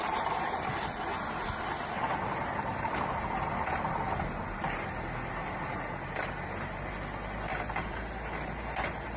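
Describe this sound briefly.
Balls rolling along the plastic tracks and spiralling round the plastic funnels of a running Bandai Spacewarp ball coaster: a steady rolling rattle, with a few sharp clicks as balls strike track pieces.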